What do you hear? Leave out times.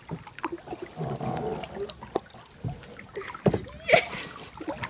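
Kayak paddles dipping and pulling through slow river water, with a scatter of irregular short splashes and light knocks.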